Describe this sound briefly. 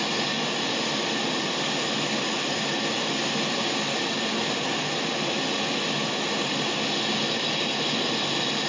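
Steady hiss of air from a hot air rework station nozzle, blowing on a chip to melt its solder so it can be lifted off the board.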